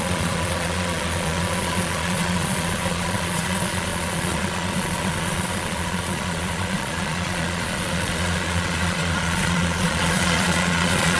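Engine of a tracked rice-hauling cart running steadily as the cart drives along, growing louder near the end as it comes closer.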